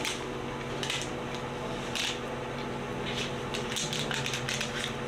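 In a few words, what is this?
foil wrapper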